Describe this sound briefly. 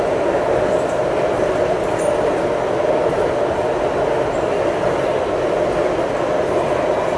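Singapore MRT train running at speed, heard from inside the carriage: a loud, steady rumble and rush of wheels on rail.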